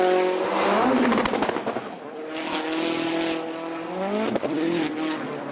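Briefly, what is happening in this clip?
Citroën C4 WRC rally car engine revving hard through the gears at speed: the pitch repeatedly climbs and drops at each shift, and the car comes close and fades away several times.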